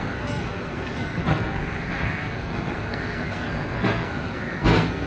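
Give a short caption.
A few light knocks and clicks of a T-handle hex key and a printer frame plate being handled while a screw is tightened.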